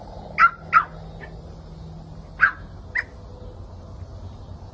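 A small puppy yapping: four short, high yaps, in two quick pairs.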